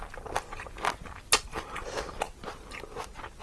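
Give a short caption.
A person eating rice and curry by hand: chewing with a steady run of sharp, wet mouth clicks and smacks.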